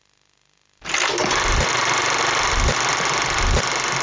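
Silence, then about a second in a steady mechanical clattering starts, with a few low thumps.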